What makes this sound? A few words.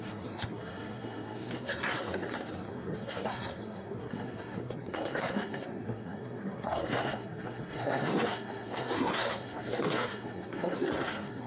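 footsteps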